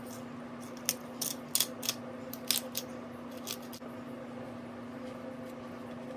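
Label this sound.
seasoning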